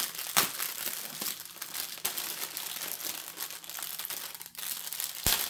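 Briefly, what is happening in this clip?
Clear cellophane wrap crinkling and crackling as it is pulled off a bundle of small plastic packets of diamond-painting drills, with a couple of sharper crackles.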